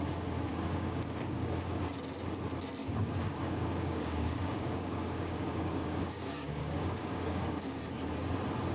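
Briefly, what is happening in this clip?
Hyundai crawler excavator's diesel engine running steadily under load while its bucket presses against a tall granite block.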